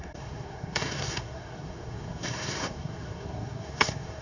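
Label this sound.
power tool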